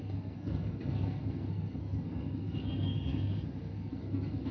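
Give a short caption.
Steady low background rumble, with a few faint brief rustles.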